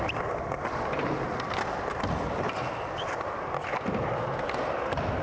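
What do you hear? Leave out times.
Skateboard wheels rolling over concrete and ramps in a steady rumble, broken by frequent sharp clacks and knocks of tail pops and landings.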